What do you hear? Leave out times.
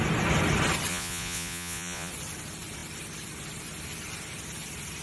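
Oxy-fuel cutting torch hissing steadily as its jet cuts through steel angle iron.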